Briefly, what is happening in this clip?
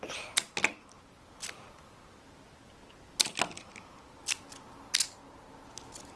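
Sharp, irregular plastic clicks and taps of Playmobil figures being handled and knocked over.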